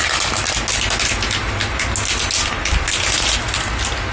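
Light, irregular clicks and soft rustles of small plastic packaging and items being handled on a table.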